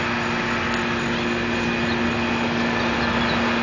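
Steady mechanical hum, a low droning tone with a fainter higher whine, from a motor running continuously.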